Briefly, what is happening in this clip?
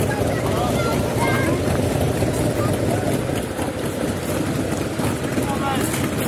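A car engine idling steadily, with people talking in the background.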